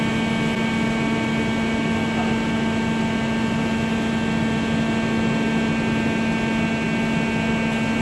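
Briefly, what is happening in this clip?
Steady machine hum from a CNC metal spinning machine running, with one strong low tone and several fainter higher tones that hold level throughout.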